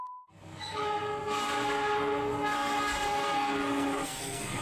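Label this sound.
train horn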